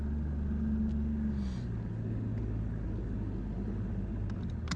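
Bass boat's outboard motor running under way: a steady low drone whose note changes about two seconds in. A single sharp click near the end.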